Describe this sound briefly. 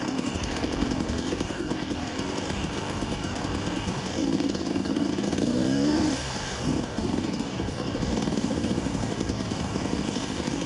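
KTM 300 two-stroke dirt bike engine heard from on the bike, revving and pulling up through the gears in rising sweeps.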